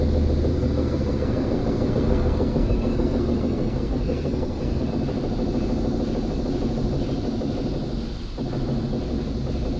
Sec., Zhongshan W. Rd., Xinwu Dist. - Viaduct construction
Viaduct construction, traffic sound, Cicada cry, birds sound
Taoyuan City, Taiwan, 26 July 2017